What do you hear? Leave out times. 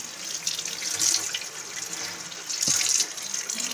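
Kitchen tap running into a stainless-steel sink, the stream splashing over a small pet being washed under it. It grows louder for a moment a few times as the water hits the animal and hands differently.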